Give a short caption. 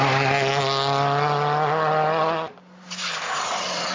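Rally car engines running at high, nearly steady revs. A Renault Clio rally car is heard first.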